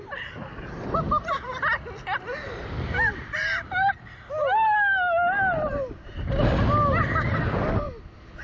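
Two riders on a slingshot ride laughing and crying out, with one long drawn-out cry about four and a half seconds in and quick wavering laughter near the end. Bursts of wind rush over the microphone as the seat swings.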